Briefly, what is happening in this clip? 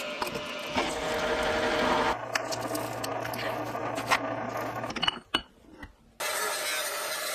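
Workshop power tools running in a string of short clips.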